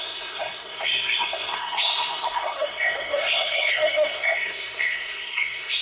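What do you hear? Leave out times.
Many short falling chirps and repeated short whistled notes over a steady high-pitched shrill drone, like birds and insects.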